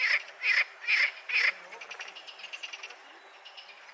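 Frogs croaking: four loud croaks about half a second apart, then a quieter, rapid run of pulsed calls.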